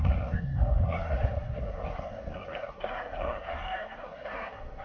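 Beagles baying in overlapping, drawn-out cries, several voices at slightly different pitches: rabbit hounds giving tongue as they run a rabbit's scent trail.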